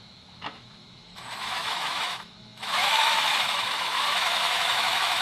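Brushless electric motor spinning the gears of a 3D-printed RC car's three-speed transmission, giving a gear whir. It runs in a short burst of about a second, stops briefly, then spins up again and runs steadily. A single click comes just before the first burst.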